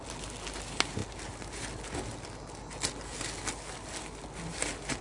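Clear plastic packaging bag crinkling and rustling as a hand handles bagged yarn skeins in a cardboard box, with irregular sharp crackles.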